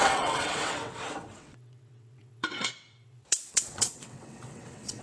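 Heavy enamelled cast-iron pot scraping across a gas stove's cast-iron grates for a second and a half or so, then a short metal clank. A few sharp clicks follow as the burner knob is turned.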